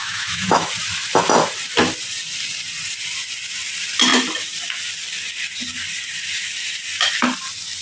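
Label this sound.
cooking pan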